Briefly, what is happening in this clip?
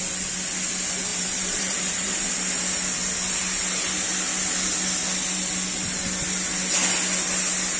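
Pressure washer running steadily, its motor and pump humming under the hiss of the spray.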